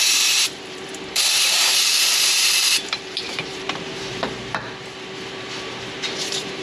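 CRC aerosol spray can hissing in two bursts, with a short break just under a second in; the spray stops about three seconds in. A few light clicks and taps follow.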